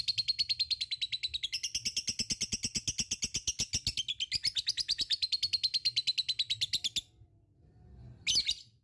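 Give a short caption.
Lovebird giving its long 'ngekek' chatter, a rapid, unbroken trill of high repeated notes.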